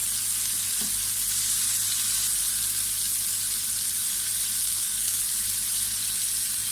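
Floured, egg-dipped fish fillets sizzling steadily in hot oil in a frying pan, an even crackling hiss.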